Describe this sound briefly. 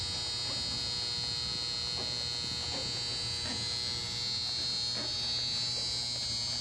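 Steady high buzzing hiss over a low hum, unchanging throughout, as from electrical equipment or fans.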